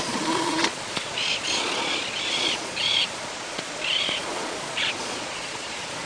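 A bird calling over open pasture: a series of about six short, high calls spread over a few seconds, faint against outdoor background hiss.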